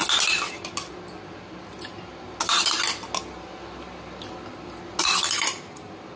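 Steel spoon clinking and scraping against a stainless steel cup while scooping out soaked sabja seeds, in three short bouts a couple of seconds apart.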